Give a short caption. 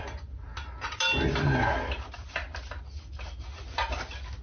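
Metal clinks from a screwdriver and a boiler's pilot burner assembly and tubing being handled.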